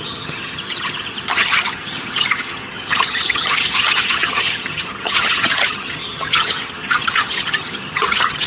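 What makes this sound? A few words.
fish splashing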